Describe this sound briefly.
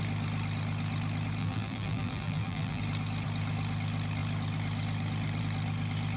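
Hawker Hurricane Mk.I's Rolls-Royce Merlin III V12 engine running at low power on the ground, with the propeller turning, as a steady low drone.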